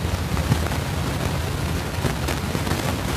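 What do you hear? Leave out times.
Freight train rolling past at a distance as its last cars go by: a steady low rumble under an even hiss.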